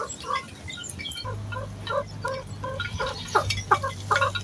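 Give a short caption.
Chickens in a run clucking.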